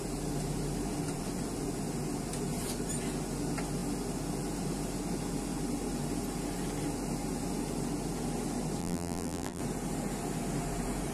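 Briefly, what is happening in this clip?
A John Deere front wheel loader's diesel engine running steadily, heard from inside the operator's cab.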